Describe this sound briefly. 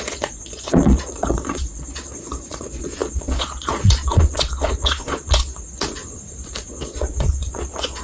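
Close-miked mouth sounds of eating chicken curry by hand: irregular wet smacks, chewing and sucking of sauce off the fingers.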